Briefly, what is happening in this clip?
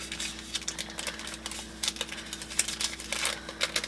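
Parchment paper crinkling and crackling in irregular small clicks as it is lifted and folded around piles of ground spice.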